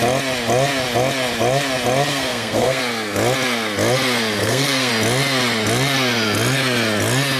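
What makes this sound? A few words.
brush cutter engine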